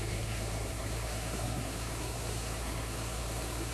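Tractor diesel engine running steadily under load while pulling a disc harrow through the soil, a constant low drone with no change in revs.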